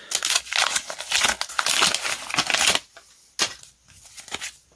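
Paper wrapper of a sealed baseball card pack being torn open by hand: about three seconds of crackling tearing, then a couple of short crinkles as the wrapper is pulled back.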